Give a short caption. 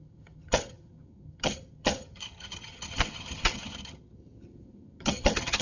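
Handling noise at an industrial sewing machine: a series of sharp clicks and knocks, irregularly spaced.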